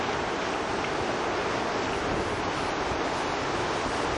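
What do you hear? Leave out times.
Surf breaking on a pebble beach, with wind noise on the microphone.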